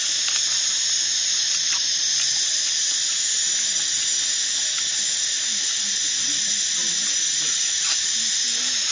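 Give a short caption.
Dense chorus of insects in the forest.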